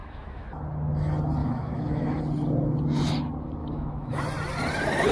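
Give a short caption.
Traxxas E-Revo 2 electric RC monster truck under throttle.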